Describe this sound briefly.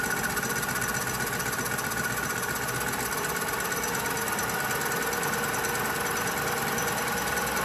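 Colchester Student metal lathe running with a large metal disc in the chuck, the tool taking a facing cut: a steady machine noise with a high whine that sags slightly in pitch.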